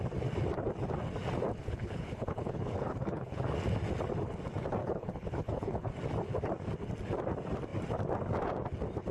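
Wind rushing over the Nikon Coolpix S8100's built-in microphone while riding along a road: a steady, rough rush of noise that swells and dips in gusts, with a low rumble underneath.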